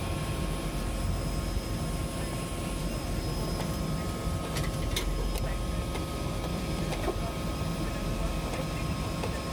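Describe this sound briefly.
Floatplane engine and propeller running steadily as the plane moves across the water, heard from inside the cabin.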